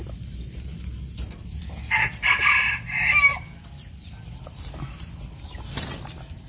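Chicken calls: three short, harsh squawking clucks about one and a half to three seconds in, over a low steady background, followed by a single sharp tap about five and a half seconds in.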